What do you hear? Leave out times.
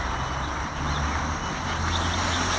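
Steady rumble of distant road traffic.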